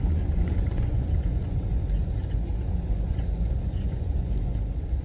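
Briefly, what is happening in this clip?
Steady low rumble of a truck's engine and tyres, heard from inside the cab while driving on a snow-covered road.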